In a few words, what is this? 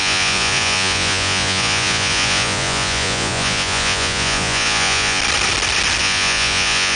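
wind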